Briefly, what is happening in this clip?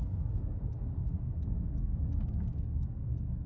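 Steady low rumble of a car driving along, heard from inside its cabin: road and engine noise.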